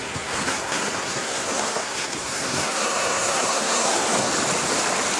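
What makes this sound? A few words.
bow wave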